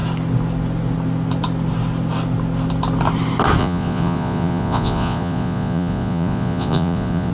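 A handful of scattered computer mouse and keyboard clicks, the loudest nearly three and a half seconds in, over a faint steady low hum.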